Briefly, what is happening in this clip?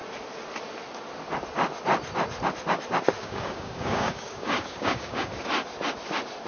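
Carniolan honey bees buzzing around the hive.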